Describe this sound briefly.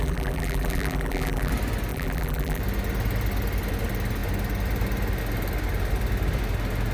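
Heavy antique tractor engine running steadily at low speed, a deep rumble.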